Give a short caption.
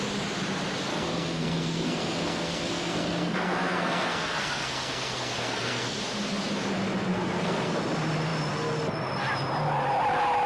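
Car engines revving hard, the pitch climbing and dropping again and again through gear changes, while tyres squeal and skid.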